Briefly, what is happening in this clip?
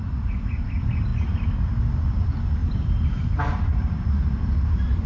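Outdoor rural ambience: a steady low rumble under a thin, steady high insect buzz.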